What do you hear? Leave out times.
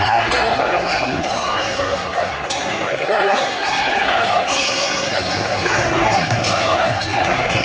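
A basketball being dribbled on a hardwood gym floor during play, repeated thuds under a steady mix of players and spectators calling out and talking.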